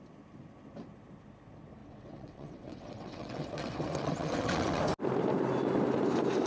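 Electric off-road race car with twin 9-inch DC motors driving fast over dirt and rock: a rough, noisy rush of tyres and drivetrain with no engine note, growing steadily louder as it approaches. It cuts out briefly about four and a half seconds in, then comes back loud and close as the car passes.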